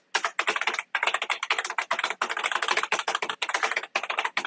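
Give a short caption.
Fast typing on a computer keyboard: a dense run of rapid keystrokes.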